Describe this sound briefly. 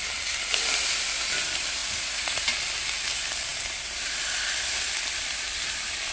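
Pork belly, sausages and shrimp sizzling on a flat steel griddle: a steady frying hiss, with a few sharp clicks of steel tongs against the griddle.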